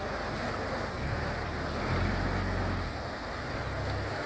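Boat engine running under load against water rushing through an open sluice gate: a steady wash of water noise over a low engine hum that shifts in pitch several times.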